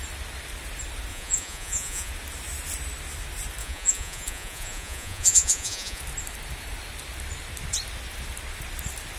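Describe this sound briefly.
Wet snow falling through the trees makes a steady rain-like hiss, under a low rumble.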